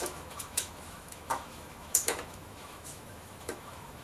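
Irregular sharp clicks and taps of a hand screwdriver working at the small plugs in a Ubiquiti AirFiber 24 radio's housing, about seven in four seconds.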